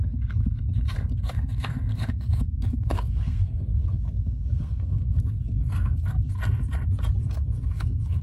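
Small metal clicks and scrapes of steel nuts being turned by hand onto the bolts of a rusty pipe flange, coming in irregular runs, over a steady low rumble.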